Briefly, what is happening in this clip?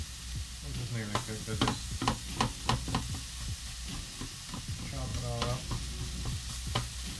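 Pollock fillets sizzling steadily as they fry in oil in a non-stick frying pan, while a slotted spatula stirs and breaks them up, giving repeated scrapes and knocks against the pan.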